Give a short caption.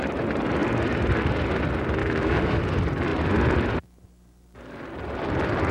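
A pack of motocross motorcycle engines running together, their pitch wavering up and down as the riders rev.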